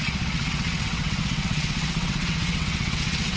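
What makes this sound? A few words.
mower engine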